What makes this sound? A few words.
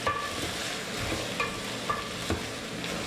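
frying vegetables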